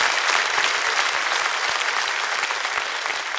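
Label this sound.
applause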